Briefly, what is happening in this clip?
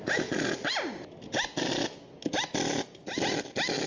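Pneumatic screwdriver driving the crankcase bolts of a 125cc motorcycle engine: a quick run of short bursts of air hiss and motor whine, each whine rising and falling in pitch.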